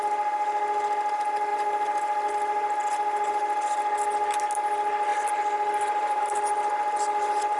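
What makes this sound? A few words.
leather edge tool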